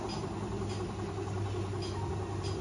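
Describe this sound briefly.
A motor running steadily with a low hum, with a few faint clicks over it.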